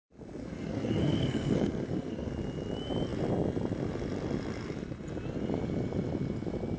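Radio-controlled model airplane's motor running on the ground, a steady rushing sound with a thin high whine that shifts up and down in pitch a few times; it starts suddenly about half a second in.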